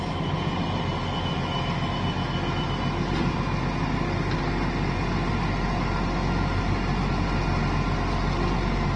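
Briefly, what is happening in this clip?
Class 711 diesel multiple unit idling at the platform with a steady engine hum.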